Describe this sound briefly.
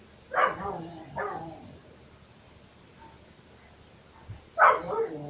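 A dog barking.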